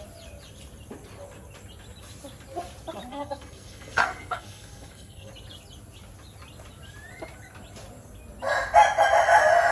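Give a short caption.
Chickens foraging with soft, scattered clucks and a few short louder calls.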